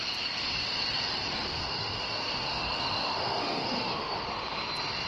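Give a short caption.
F-15 Eagle fighter jets' engines running at taxi power: a steady high-pitched whine over a broad rushing noise.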